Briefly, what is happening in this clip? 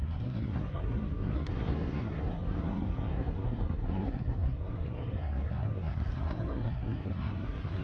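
Steady heavy wind buffeting on the microphone of a camera mounted on a moving motorcycle, a dense low rumble that holds at one level throughout.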